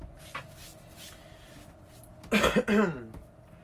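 A woman clears her throat once, about two and a half seconds in, with a short falling voiced rasp.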